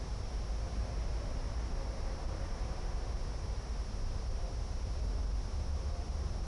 Ascolto il tuo cuore, città, I listen to your heart, city. Several chapters **SCROLL DOWN FOR ALL RECORDINGS** - Terrace August 10th afternoon in the time of COVID19 Soundscape
"Terrace August 10th afternoon in the time of COVID19" Soundscape
Chapter CXXIV of Ascolto il tuo cuore, città. I listen to your heart, city
Monday, August 10th, 2020. Fixed position on an internal terrace at San Salvario district Turin five months after the first soundwalk (March 10th) during the night of closure by the law of all the public places due to the epidemic of COVID19.
Start at 2:41 p.m. end at 3:12 p.m. duration of recording 30'49''